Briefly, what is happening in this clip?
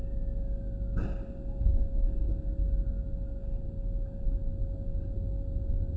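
Inside the cab of a 207 series electric train: a steady low rumble and a constant hum.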